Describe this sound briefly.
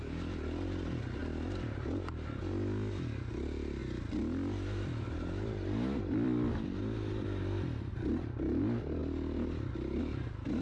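Husqvarna FX 450 dirt bike's single-cylinder four-stroke engine running under load on a trail ride, its revs rising and falling again and again as the throttle is worked.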